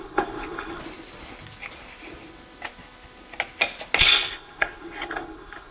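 Small clicks and taps from parts being fitted and adjusted on a tripod head and phone mount, with one sharp, loud snap about four seconds in.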